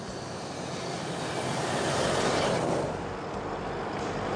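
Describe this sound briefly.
Two 4WD vehicles driving past one after the other, their tyre and engine noise swelling and falling away.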